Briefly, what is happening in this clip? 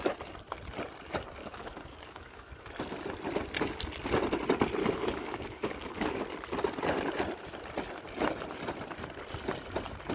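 E-bike being ridden: a continuous mechanical whir with irregular rattling and crackling that swells and fades.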